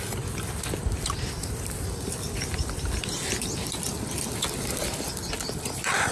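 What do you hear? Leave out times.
A metal spoon clinking and scraping against a steel wok of simmering soup while stirring: a scatter of sharp clicks.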